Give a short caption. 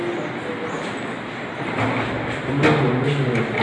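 Indistinct chatter of several people over a steady, noisy background.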